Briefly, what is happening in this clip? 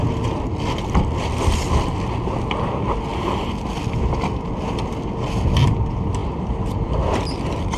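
Steady rushing noise and street traffic while riding an e-bike in city traffic, with scattered clicks and knocks.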